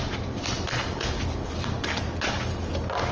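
Tarot cards being shuffled and handled by hand: a dozen or so irregular light snaps and taps.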